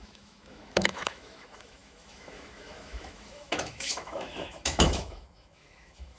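A series of separate knocks and bumps of handling: the phone being set down, then objects being moved about. The loudest thump comes about four and a half seconds in.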